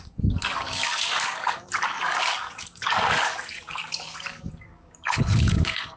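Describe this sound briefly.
Muddy pond water splashing and sloshing in several separate bursts as a PVC pipe is worked in and out of shallow mud, water pouring from the pipe.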